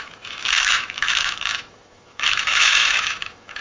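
Red insulated crimp terminals poured from one clear plastic box into another, rattling against the plastic and each other in two pours of about a second each.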